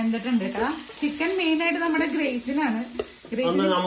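Masala chicken pieces sizzling as they fry in oil in a nonstick pan, turned with a wooden spatula, with a voice going on over the frying.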